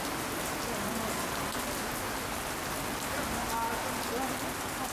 Zadar, Gradska uprava zadar, Kroatien - Rain
Strong rain and snippets of conversations